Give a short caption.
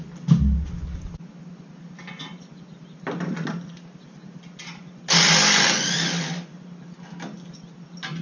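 A handheld power tool, drill-type, runs in a short burst.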